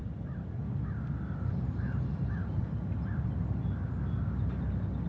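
A bird calling in a string of short calls, about two a second, faint over a steady low rumble.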